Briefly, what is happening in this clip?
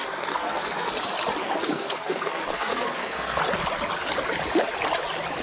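Steady rush and ripple of the South Platte River's current flowing past close by.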